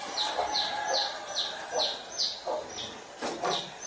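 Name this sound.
chicken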